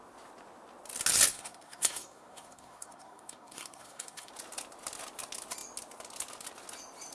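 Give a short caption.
Thin clear plastic packaging film torn open and crinkled by hand.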